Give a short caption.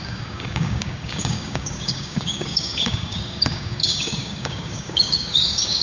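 Basketball bouncing on a wooden gym floor during a game, a series of knocks that keep coming, with players' short shouts in a large, echoing hall.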